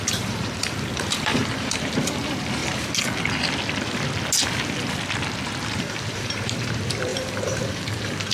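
Scattered light clicks and taps of utensils and dishes during a meal, about a dozen of them, the sharpest about four and a half seconds in, over a faint steady hiss.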